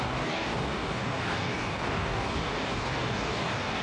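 Steady rushing noise with an uneven low rumble: wind buffeting the microphone outdoors.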